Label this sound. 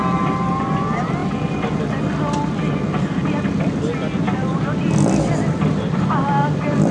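car engine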